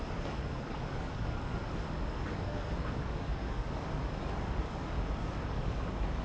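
Steady low rumble and hiss on an Intamin river rapids ride, as the round raft drifts along the water channel: flowing water with some wind on the microphone, and no distinct knocks or splashes.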